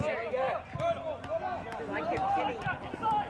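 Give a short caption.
Indistinct shouting of players and coaches across an open soccer field, with a few sharp knocks of the soccer ball being kicked.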